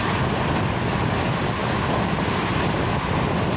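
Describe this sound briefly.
Steady rush of whitewater rapids pouring over rocks, an even roar of water with no let-up.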